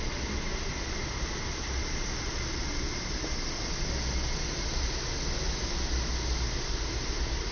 Hortus Botanicus, Leiden.
Hisses and drops of the moisturising system in the Hortus Leiden.
Zoom H2 recorder with SP-TFB-2 binaural microphones.